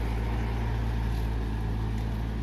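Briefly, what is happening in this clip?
Small farm tractor's diesel engine running steadily close by while its front dozer blade pushes crushed gravel.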